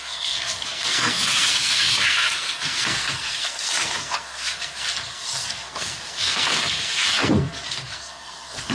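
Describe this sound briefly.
A coil of blue insulated plastic pipe being handled and dragged, rubbing and scraping against a wooden floor frame, with scattered knocks and clicks. The scraping comes in several louder swells.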